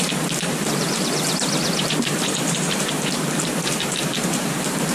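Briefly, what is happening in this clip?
Steller's jays pecking at peanuts on wet concrete.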